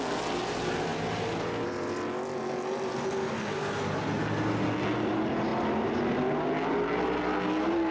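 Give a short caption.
Several V8 race car engines running together in a pack, their pitch rising and falling over and over as the cars lift for the turns and accelerate again.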